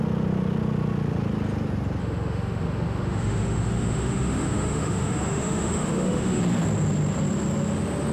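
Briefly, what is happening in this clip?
Motorcycle engine running at low road speed, heard from the rider's seat amid road traffic.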